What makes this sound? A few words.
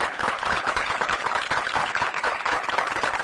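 applause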